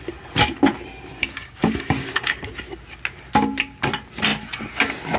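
Irregular metal clicks and clanks from an early 1930s Hoover 925 commercial upright vacuum cleaner being handled and turned over, not running. A few of the knocks ring briefly.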